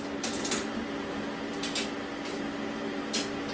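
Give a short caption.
A steady hum of room ambience.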